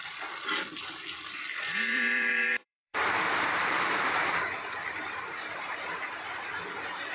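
Water heating in a steel pot on the stove, making a steady rushing hiss. The hiss is louder for about a second and a half after a short break partway through, then settles lower. Before the break there is a soft clatter and a brief buzzing tone.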